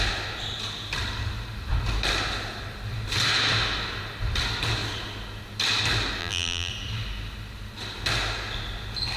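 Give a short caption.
Squash rally: the ball smacking off rackets and the court walls in a quick, steady exchange, with shoes squeaking on the wooden floor between shots.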